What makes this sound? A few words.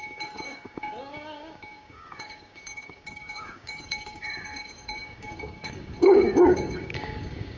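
dog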